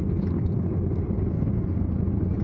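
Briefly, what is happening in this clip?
Jet airliner's engines and airframe during taxi, heard inside the cabin as a steady low rumble, with a few faint clicks.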